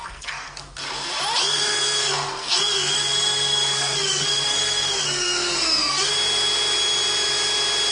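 Power drill spinning the shaft of a 3D-printed two-stage water jet, at an RPM the builder finds too low. After a few faint knocks, its motor whine starts about one and a half seconds in, dips and slides down in pitch for a few seconds as the speed varies, then jumps back up and holds steady.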